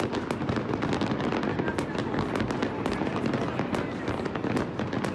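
Many fireworks exploding at once: a dense, unbroken run of bangs and crackles with no gaps.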